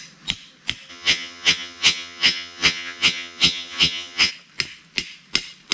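A knife chopping at a wooden stick, about sixteen sharp, even strokes at close to three a second, stopping just before the end.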